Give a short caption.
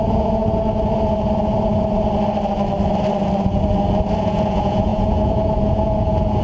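DJI Phantom FC40 quadcopter's four electric motors and propellers humming steadily, heard from the GoPro mounted on the aircraft.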